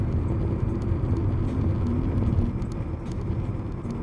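Car travelling at highway speed, heard from inside the cabin: a steady drone of engine and tyres on the road, with a few light ticks now and then.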